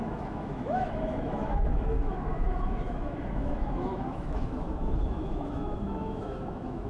Gare Saint Sauveur
between the visual and the visceral